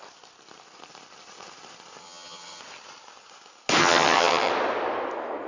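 Funke "Big Assorted Flowers" firework burning with a fizzing crackle, then a sudden loud burst about three and a half seconds in whose noise dies away slowly over the next two seconds.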